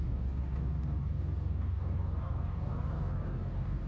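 An engine running steadily, a continuous low rumble with a fine even pulse.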